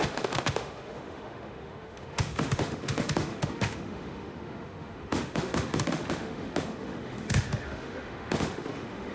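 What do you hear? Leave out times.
Aerial fireworks going off: a long, irregular run of sharp bangs and cracks from bursting shells.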